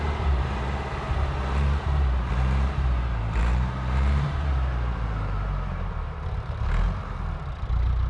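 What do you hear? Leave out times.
A motor vehicle's engine running throughout, its pitch stepping up and down, with occasional knocks and rattles.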